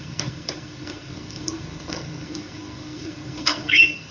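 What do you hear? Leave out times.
Small caged parrots.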